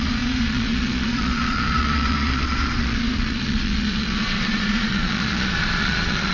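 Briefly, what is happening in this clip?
1998 Suzuki GSX-R 600 SRAD's 599 cc inline-four engine running under way, its pitch rising and falling slowly with the throttle.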